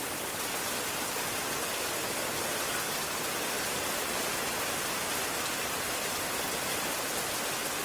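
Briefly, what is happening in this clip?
Heavy rain falling steadily on corrugated metal roofing, an even rushing patter with no letup.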